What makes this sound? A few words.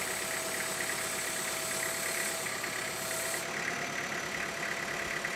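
tractor engine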